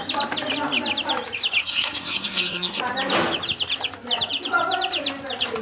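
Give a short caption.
Young chickens cheeping: a rapid, continuous run of short high peeps, with a few lower calls now and then.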